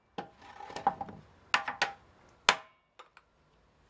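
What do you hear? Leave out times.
A hammer striking the metal hoops of an oak barrel, about nine sharp, irregular blows with a brief metallic ring. This drives the hoops down tight over the staves.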